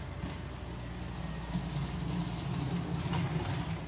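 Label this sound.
telehandler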